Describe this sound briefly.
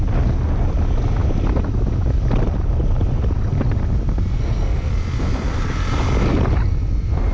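Riding a sport motorcycle at about 35 mph: wind buffeting the microphone over the steady rumble of the engine.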